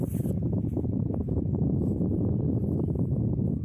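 Wind buffeting the microphone: a steady, loud, low rumble.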